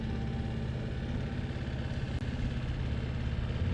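Small boat's outboard motor running steadily, pushing the boat along at low speed.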